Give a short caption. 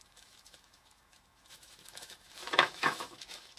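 Clear plastic wrap crinkling and rustling in irregular bursts as it is handled and pulled off plastic battery-cell holders.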